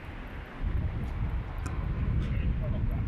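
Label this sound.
street ambience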